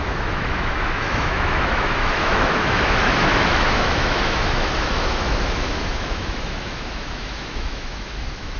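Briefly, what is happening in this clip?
Surf breaking and washing up a sandy beach, with wind buffeting the microphone in a steady low rumble.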